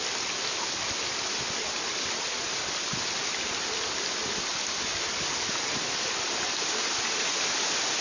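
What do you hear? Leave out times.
A steady, even rushing hiss with no rhythm or pitch, like running water.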